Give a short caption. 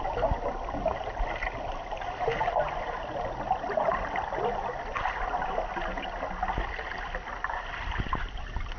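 Muffled underwater sound picked up inside a GoPro's waterproof housing: water sloshing and gurgling around the camera as it moves.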